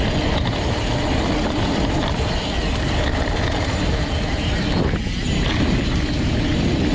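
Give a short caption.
Mountain bike ridden at speed over a dirt trail: steady tyre rumble and rattling of the bike.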